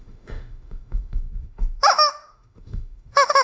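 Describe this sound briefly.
Squeezed rubber chicken toys letting out five short honking squawks.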